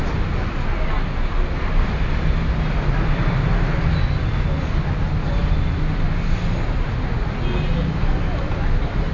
Songjiang Rd., Zhongshan Dist. - soundwalk
from Minquan E. Rd. to Minsheng E. Rd., Traffic Sound, Various shops voices, Construction site sounds, Binaural recordings, Zoom H4n + Soundman OKM II